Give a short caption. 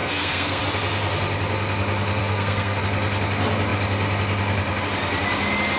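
Thermocol plate-making machine running steadily.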